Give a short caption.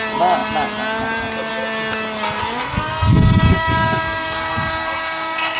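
Small high-speed rotary tool running with a steady whine that sags in pitch when the bit is loaded, with rough bursts of grinding as it cuts away the plastic moulding of a vacuum-cleaner HEPA filter.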